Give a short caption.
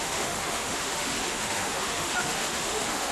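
Flash-flood torrent of muddy water rushing down a street: a steady, unbroken rush of water.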